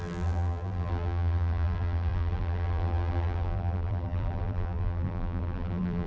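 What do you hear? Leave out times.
Car driving on the road: a steady low rumble of road and engine noise with a hiss of wind.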